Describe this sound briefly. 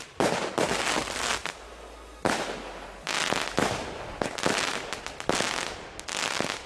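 Consumer firework battery firing.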